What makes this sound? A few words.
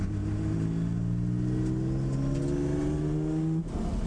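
car engine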